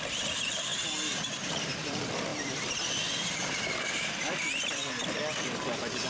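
Electric R/C monster trucks racing on dirt: motors and gearboxes whining, the pitch rising and falling with the throttle.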